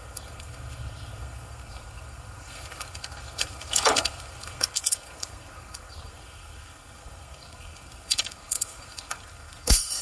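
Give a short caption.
Scattered clicks and light clinks from handling a wiring harness and a plastic crimp connector by hand.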